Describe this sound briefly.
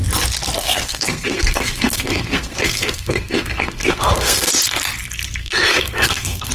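Close-miked eating sounds: a person chewing a Cheetos-crusted corn dog and sauced fried chicken, with irregular crisp crunches throughout.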